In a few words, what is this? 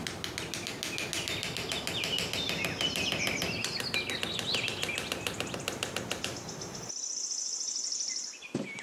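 cow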